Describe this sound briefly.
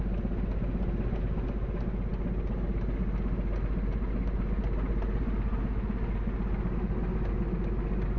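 Steady running drone of a longline fishing vessel's engine and deck machinery, a constant low hum that does not change.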